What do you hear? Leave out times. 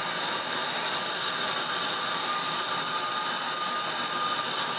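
Handheld gas brazing torch burning with a steady, high hissing roar while it heats a copper refrigerant pipe joint on a window air conditioner's compressor line for brazing. The joint is being brazed to repair a refrigerant leak.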